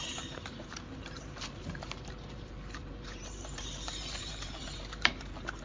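Golden snub-nosed monkey eating fruit: soft, scattered chewing and mouth clicks over a low background hum, with one sharper click about four and a half seconds in.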